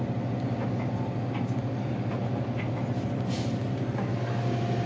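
Steady electric hum and fan noise from the refrigerator's condenser and evaporator fans running, with the compressor silent after its thermal protector tripped on a locked-rotor start. A few soft clicks of handling about two to three and a half seconds in.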